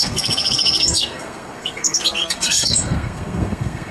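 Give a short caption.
A caged European goldfinch singing.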